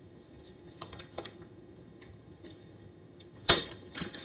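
Handling noises from unpacking an Apple Magic Keyboard from its box: a few faint taps, then one sharp click a little over three and a half seconds in, followed by a couple of softer clicks.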